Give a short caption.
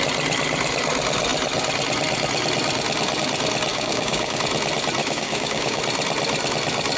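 Small flame-eater (flame-licker vacuum) model engine running steadily on a pure hydrogen flame, a rapid, even mechanical clatter.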